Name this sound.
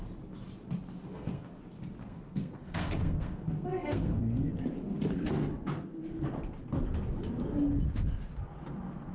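door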